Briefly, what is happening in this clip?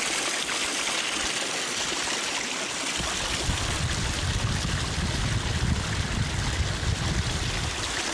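Running water from a small spring-fed brook trickling through snow.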